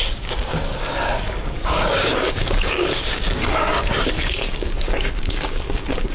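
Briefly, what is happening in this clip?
Close-up eating sounds: wet chewing and lip-smacking, with many small clicks, as braised pork knuckle is chewed. Disposable plastic gloves crinkle as the meat is torn apart by hand.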